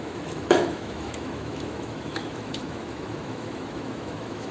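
A steel ladle knocks once sharply against a cooking pot about a second in while beef is transferred, followed by a few faint taps over a steady low hiss.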